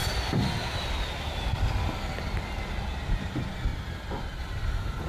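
Outdoor building-site background: a steady low rumble with a few light knocks of wood from carpenters working on a timber goat pen, and a faint high whine that slowly falls in pitch.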